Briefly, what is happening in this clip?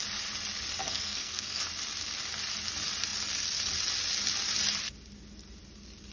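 Butter and oil sizzling in a nonstick frying pan as rice toasts in the fat and is stirred with a silicone spatula. The sizzle comes in stretches.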